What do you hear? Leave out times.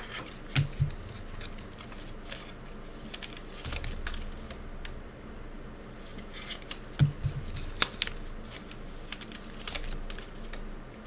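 Trading card packs and packaging being handled and opened: scattered light clicks, tearing and crinkling, with a few soft knocks.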